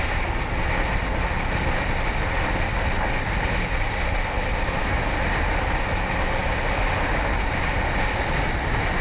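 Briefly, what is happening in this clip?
Kawasaki ZX-10R sport bike ridden in traffic: a steady rush of wind and road noise with the inline-four engine running underneath.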